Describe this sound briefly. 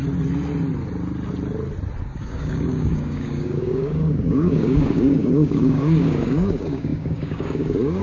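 Stand-up jet ski's Jetmaniac 781 two-stroke engine revving up and down again and again under hard riding.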